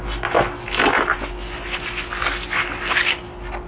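Paper and plastic packaging rustling and crinkling as a CCTV camera is lifted out of a cardboard box and unwrapped, with a couple of sharper crackles about half a second and a second in.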